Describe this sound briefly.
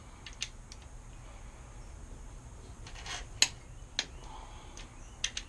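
Click-type torque wrench tightening a connecting-rod cap bolt to 46 foot-pounds: a few scattered sharp metallic clicks.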